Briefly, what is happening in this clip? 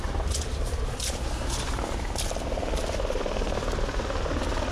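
A small boat's outboard motor running steadily under way.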